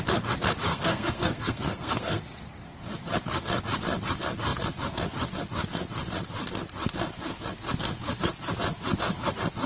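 Saw-toothed spine of a 22-inch machete sawing back and forth through a log in quick, even strokes, with a brief pause about two and a half seconds in.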